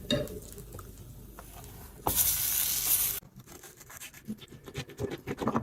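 A knife sawing through a pan-toasted tortilla wrap on a wooden cutting board: a quick run of small crisp crackles and scrapes. Before it, a loud hiss lasts about a second.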